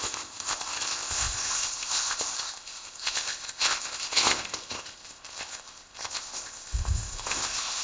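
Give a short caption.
Foil trading-card packs being torn open and the cards inside handled.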